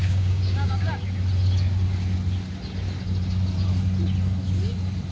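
An engine idling with a steady low hum. Short distant calls or voices come in about half a second in.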